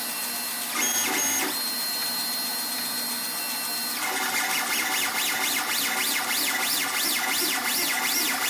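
FDM 3D printer's stepper motors whining as the print head moves, with a short higher-pitched run about half a second in. From about halfway through, the whine rises and falls in pitch two or three times a second as the head sweeps back and forth.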